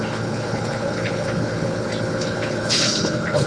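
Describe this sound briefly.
Steady mechanical room hum with faint whining tones.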